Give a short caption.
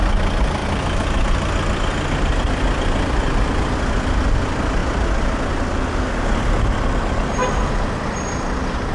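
Tram running on its rails: a steady low rumble of wheels and motor.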